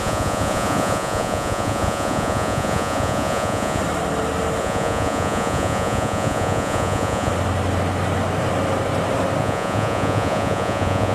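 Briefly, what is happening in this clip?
Class 43 HST power car's MTU diesel engine running at the platform in a steady drone.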